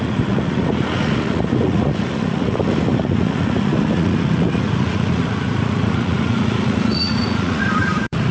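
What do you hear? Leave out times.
Motorcycle engine running under way, its pitch rising and falling with the throttle, with wind rush on the microphone and street traffic around.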